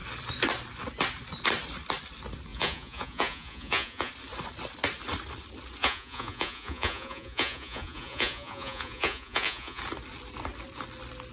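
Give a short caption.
Plastic bubble wrap being popped bubble by bubble between the fingers: sharp single pops at irregular intervals, now and then in quick clusters, over the crinkling of the plastic sheet.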